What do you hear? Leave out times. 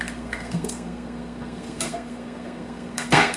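Kitchen handling sounds as a plate is fetched from a cupboard and handled: faint clicks.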